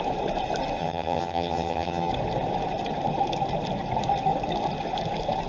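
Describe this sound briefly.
Underwater rush and bubbling from a scuba diver's exhaled regulator bubbles, heard muffled through an action camera's waterproof housing, a steady churning noise with a few brief louder bubble bursts.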